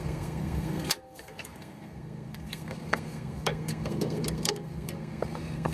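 Wire cutters clicking and snipping at the baling wire wrapped around a disc-brake caliper as a makeshift retaining clip, several short clicks, over a steady low engine hum. The hum drops out sharply about a second in and then slowly builds back.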